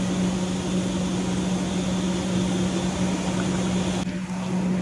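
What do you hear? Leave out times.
Steady mechanical drone with a constant low hum from the commercial kitchen's gas burners and ventilation running under a large stockpot.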